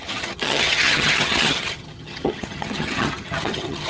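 Plastic air-pillow packing crinkling and cardboard rustling as a box is pulled out of a cardboard shipping carton, with a few light knocks from the handling.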